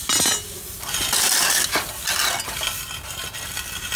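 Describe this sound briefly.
Metal clinks and scraping of steel tools and a steel furnace lid against firebricks.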